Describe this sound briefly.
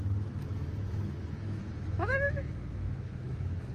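Street ambience at a busy road crossing: a steady low rumble of traffic.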